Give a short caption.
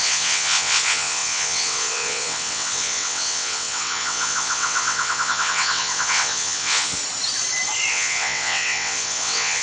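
Nature ambience.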